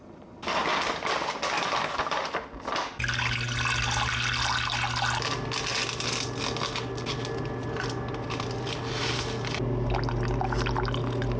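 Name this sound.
pouring water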